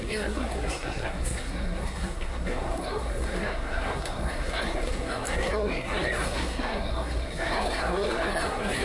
McDonald's, Chiayi - High school students in dialogue
at McDonald's, High school students in dialogue, Sony PCM D50 + Soundman OKM II